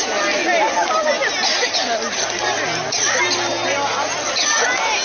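Many young children talking and calling out at once, an overlapping babble of small voices, with a few brief sharp noises standing out above it.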